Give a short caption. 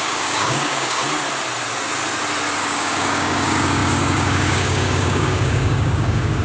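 Box Chevy Caprice's 312 small-block V8 revving hard in a burnout, the rear tires spinning on concrete.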